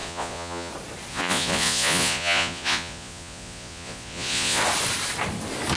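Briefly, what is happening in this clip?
Packaging being handled while a computer monitor is unpacked: irregular rustling, scraping and knocking of plastic wrap and cardboard.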